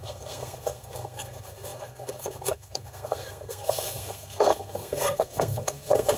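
A tractor's rubber fan belt being worked by hand around the engine fan and shroud: rubbing and scraping with small clicks and light knocks, a few sharper knocks in the last couple of seconds.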